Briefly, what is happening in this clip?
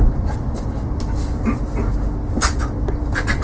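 A man breathing hard in short, irregular breaths under the strain of holding a 54 kg inch dumbbell hugged to his chest in a deep squat.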